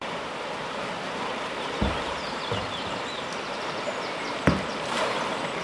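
Steady rush of a shallow river's current around a kayak, with a few short low thumps about two seconds in, shortly after, and near the five-second mark.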